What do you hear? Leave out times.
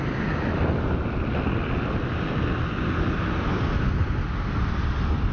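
Heavy diesel engines of BM-30 Smerch rocket launcher trucks running as they drive, with wind on the microphone.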